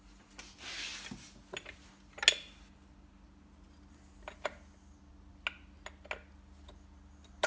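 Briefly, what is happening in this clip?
Scooter gearbox cover being worked by hand onto the transmission housing and into the gear teeth: irregular metal clicks and knocks as it is pushed and shifted into place, with a faint steady hum underneath.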